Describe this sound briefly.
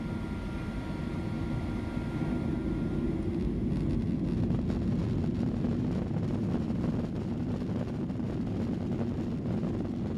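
Cabin noise of a Boeing 737 on its takeoff roll: the jet engines and the runway make a loud, steady rumble.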